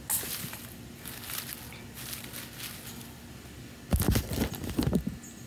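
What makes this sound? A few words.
wood shavings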